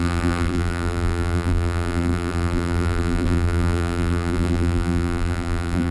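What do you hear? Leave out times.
Off-road vehicle engine running at low speed as it crawls over a rocky, muddy trail, with an uneven low rumble.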